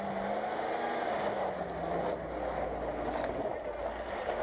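Land Rover Discovery's engine running steadily as the SUV drives slowly through deep mud.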